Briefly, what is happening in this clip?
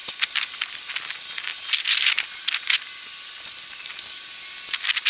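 Scattered soft crackles and rustles of hands working wire and solder joints under a pickup's running board.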